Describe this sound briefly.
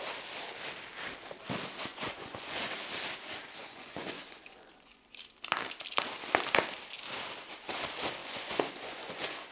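Bubble wrap being handled and pulled open by hand, crinkling and crackling throughout.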